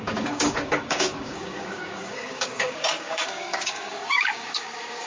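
Kitchen clatter: scattered sharp knocks and clinks of a metal frying pan and utensils being handled on a gas stove and counter, with a short ringing clatter about four and a half seconds in.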